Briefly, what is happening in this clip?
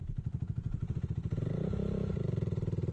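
Dirt bike engine running under the rider, revving up and down on a forest trail.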